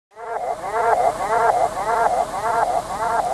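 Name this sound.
looped sample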